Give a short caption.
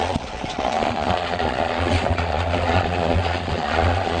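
Cloth sack rustling and light clicking of crabs as they are shaken out into a plastic barrel, over a steady low rumble.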